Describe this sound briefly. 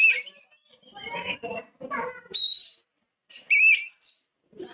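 Oriental magpie-robin singing loudly.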